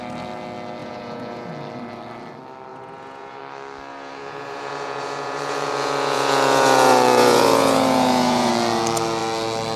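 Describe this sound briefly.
Large-scale radio-controlled warbird model's engine flying past.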